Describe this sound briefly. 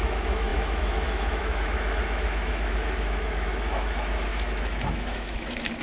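Romanian class 40 electric locomotive approaching.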